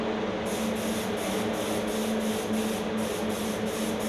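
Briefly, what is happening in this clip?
HVLP spray gun hissing as it sprays paint, the air cutting in and out as the trigger is pulled and released.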